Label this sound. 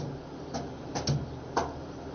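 touchscreen tapping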